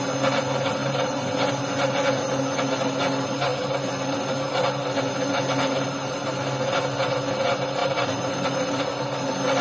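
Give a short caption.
Roland monoFab SRM-20 desktop CNC mill cutting a copper-clad circuit board with a 90° V-bit spinning at 9,000 RPM. A steady spindle tone sits under a continuous gritty scraping as the bit cuts through the copper.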